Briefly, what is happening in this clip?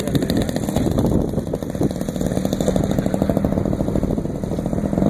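Small engine of a radio-controlled model airplane idling on the ground.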